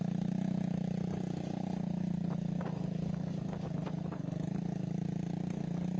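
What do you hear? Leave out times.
Motorcycle engine running at a steady pace while riding along a bumpy dirt track, with scattered rattles and clatter from the rough ground.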